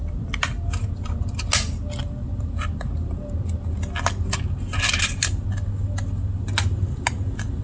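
Small scattered clicks and taps of plastic and circuit board as a replacement charging-port board is pressed into place in a Samsung Galaxy Tab A 10.1 tablet's frame, with one sharper click about one and a half seconds in and a brief scraping rustle about halfway through.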